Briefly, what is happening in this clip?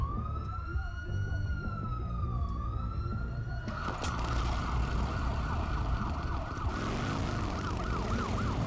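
Police-style siren.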